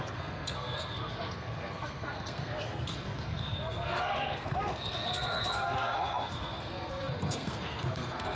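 Indoor volleyball rally in a large hall: the ball struck on the serve and in play, sneakers squeaking on the sport-court floor, and players shouting calls, with a constant din of voices and balls from neighbouring courts. The shouting is loudest around the middle, as the serve is passed and the ball set.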